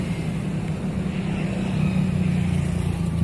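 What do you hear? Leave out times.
Road traffic beside the riverbank.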